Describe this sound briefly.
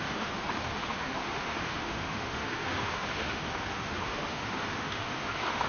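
Mountain river water rushing steadily over boulders between rock pools, a continuous even splashing with no letup.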